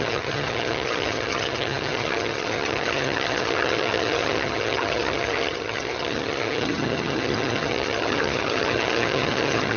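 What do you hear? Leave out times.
Heavy rain falling steadily: a dense, even hiss of water with scattered drop ticks.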